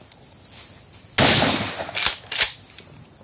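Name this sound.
gunshot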